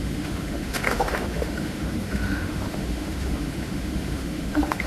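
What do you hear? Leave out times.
Water sloshing and splashing in a few short bursts over a steady low background.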